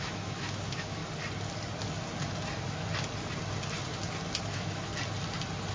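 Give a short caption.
Vegetable sticks and salmon sizzling and crackling in frying pans, a steady sizzle scattered with sharp pops, over a steady low hum.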